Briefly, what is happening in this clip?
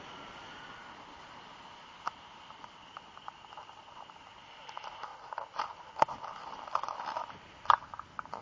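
Wind rushing over an action camera's microphone during a paraglider flight.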